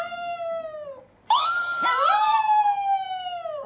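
Chihuahua howling: two long drawn-out howls, the second longer, each sliding down in pitch as it fades out.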